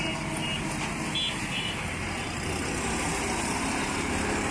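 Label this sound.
vehicle engine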